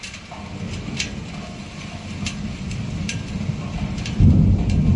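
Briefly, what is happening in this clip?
Thunderstorm.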